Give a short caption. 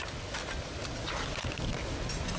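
Wood fire crackling in a small folding bushbox stove, irregular pops and snaps.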